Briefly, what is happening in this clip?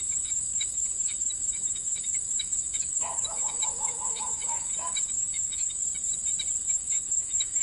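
Crickets and other night insects trilling steadily at a high pitch.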